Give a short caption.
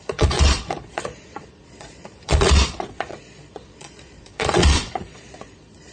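A push-down vegetable chopper's hinged lid pressed down again and again, forcing onion through its grid blade, each press a sharp knock.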